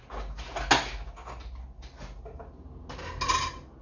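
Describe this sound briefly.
Papercraft materials being handled on a work table: a few sharp knocks and clacks.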